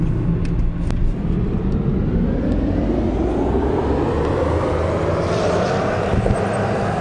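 Inside a moving car: steady low engine and road rumble, with a hum that rises slowly and evenly in pitch.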